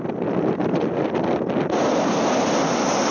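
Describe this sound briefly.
Rally side-by-side's engine held at high steady revs, its pitch stepping up and down a few times.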